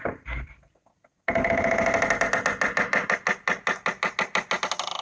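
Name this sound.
door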